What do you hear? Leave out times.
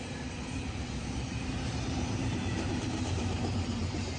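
Double-stack intermodal freight train's container well cars rolling past close by.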